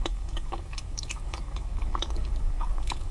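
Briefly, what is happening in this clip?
A person biting into and chewing soft round red buns close to the microphone: a dense run of short mouth clicks and bites over a steady low hum.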